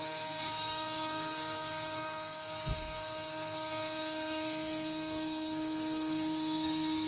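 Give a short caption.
CNC router spindle running at high speed: a steady high-pitched whine with a hiss above it.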